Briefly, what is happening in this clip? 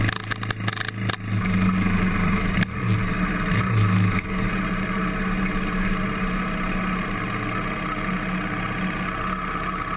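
KTM trail bike engine running while ridden over a rough gravel forest track, its pitch rising and falling with the throttle, with frequent knocks and rattles from the bumps.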